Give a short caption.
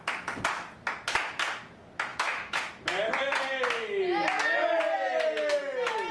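Hands clapping in sparse, uneven claps.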